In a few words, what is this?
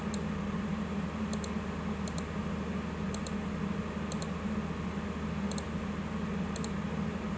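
computer mouse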